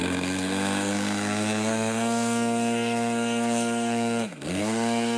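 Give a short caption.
Two-stroke engine of a large RC model biplane idling after a starter-motor start.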